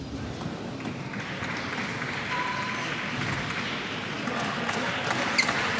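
Low murmur of a crowd in a large sports hall between table tennis points, slowly growing louder, with a few faint ticks of a table tennis ball.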